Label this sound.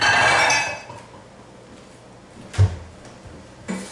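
water tap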